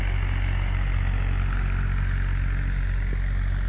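Steady low drone of piston aircraft engines running at a distance, holding an even pitch and level throughout.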